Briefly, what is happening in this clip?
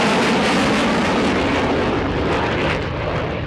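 USAF Thunderbirds F-16 fighter jets passing over.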